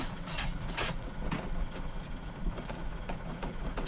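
Yacht's inboard diesel engine idling steadily, with several sharp metallic clicks and knocks from a spanner working on the gear and throttle control lever, most of them in the first second and a half.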